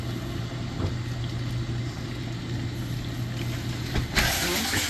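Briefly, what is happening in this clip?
Maytag dishwasher pump motor running with a steady low hum during its diagnostic test cycle.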